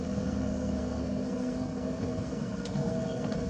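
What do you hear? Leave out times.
Diesel engines running: a Kobelco SK75 excavator at work and a dump truck.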